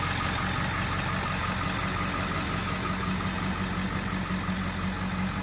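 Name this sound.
diesel engine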